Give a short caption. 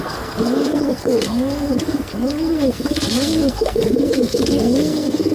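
Domestic pigeons cooing over and over.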